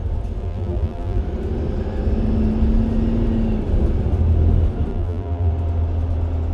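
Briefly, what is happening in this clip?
Mercedes-Benz Citaro C2 G NGT hybrid articulated city bus.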